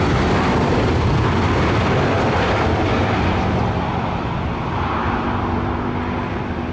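Citilink Airbus A320-214's twin CFM56 jet engines during the landing rollout, a loud, steady roar. The roar slowly fades over the second half as the airliner slows and moves away down the runway.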